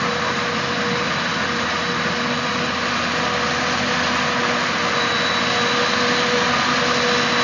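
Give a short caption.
Claas Jaguar 970 forage harvester chopping maize, with the engines of the Valtra tractor towing it and the John Deere tractor carting alongside.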